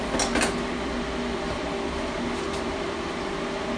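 Steady hum of the running TIG welding machine, with a few sharp metallic clicks in the first half-second as the welding ground clamp is handled on the steel table.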